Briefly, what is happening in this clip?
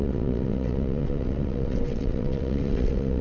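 Mini excavator's diesel engine running under load while a boom-mounted hydraulic brushcutter works.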